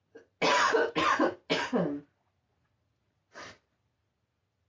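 A person coughing three times in quick succession, with one fainter cough about three and a half seconds in.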